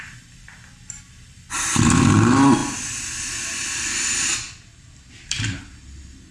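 Air-powered impact wrench driving a nut on a truck air brake booster housing: it starts with a loud burst about one and a half seconds in, then runs on with a steady hiss of exhaust air for about two seconds more before stopping, followed by a short click.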